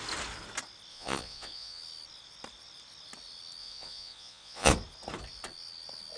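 A car comes to a stop and its running noise dies away about half a second in. A car door's latch then knocks once, and a heavier door clunk, the loudest sound, comes about four and a half seconds in. High cricket chirping repeats steadily behind it.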